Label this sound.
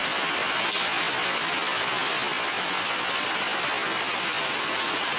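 noise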